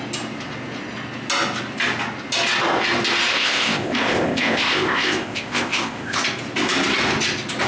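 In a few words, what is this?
clatter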